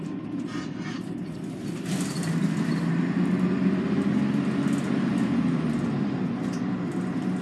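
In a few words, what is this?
bus engine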